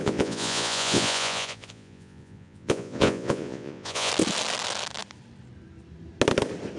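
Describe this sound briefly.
Ground-level fireworks display: spark fountains spraying with rushes of hiss, broken by sharp bangs and cracks of effects firing.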